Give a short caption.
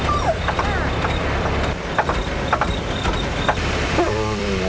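Bus engine running with a steady low rumble.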